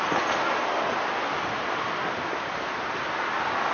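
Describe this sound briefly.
Road traffic crossing a bridge: a steady rush of tyres and engines from cars and a bus, rising and falling as vehicles pass.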